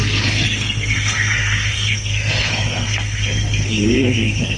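Small birds chirping repeatedly, with a lower wavering call about four seconds in, over a steady low hum.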